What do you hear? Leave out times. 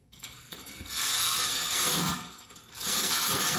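Mesh roller shade being raised by its pull chain, the chain and clutch mechanism rattling in three pulls; the first two pulls are longest and loudest.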